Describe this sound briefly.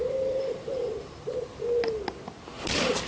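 A dove cooing in repeated wavering phrases, with a knock or two.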